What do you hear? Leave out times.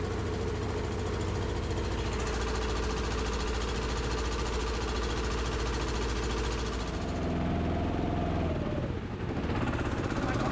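Small outboard motor on an aluminium boat running steadily under way.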